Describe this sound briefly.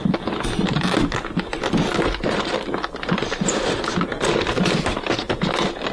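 X-Acto hobby knife scoring and sawing through the clear plastic blister of a toy package: a dense, irregular run of scratching, crackling and clicking as the blade drags and the plastic flexes. The blade may be dull enough to want sharpening.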